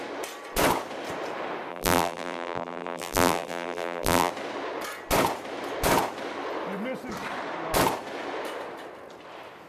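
A shotgun firing a string of eight shots at steel targets, roughly one a second with uneven gaps, each shot trailing off in an echo.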